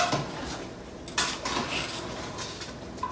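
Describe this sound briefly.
A metal spoon knocking and clinking against a stainless steel cooking pot, in scattered sharp strikes with short pauses between them.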